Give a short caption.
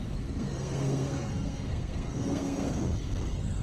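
Onboard a Hobby King Wicked Wing flying-wing model, its nose-mounted motor and propeller give a steady high whine under heavy wind rush on the airframe and camera.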